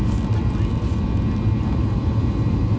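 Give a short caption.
Cabin noise of a Boeing 737-800 taxiing: a steady low rumble with a faint, steady whine from its CFM56-7B engines at low thrust.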